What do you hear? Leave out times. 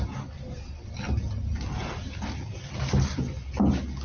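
Wooden spoon stirring thick flour-and-water puff puff batter in a glass bowl, with soft squishing and a few irregular knocks of the spoon against the bowl.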